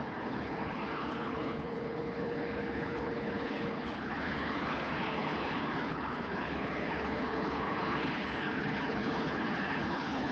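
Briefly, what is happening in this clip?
Airbus A340-500's four Rolls-Royce Trent 500 turbofans at taxi power.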